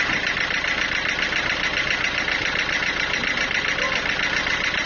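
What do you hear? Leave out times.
Band sawmill running steadily with no cut in progress. Its drive and spinning blade make a continuous sound with a rapid, even pulsing.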